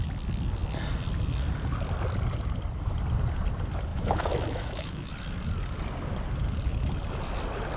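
Steady wind rumble on the microphone, with faint clicks from a small Shimano Twinpower spinning reel being wound in while a hooked fish pulls on an ultralight rod.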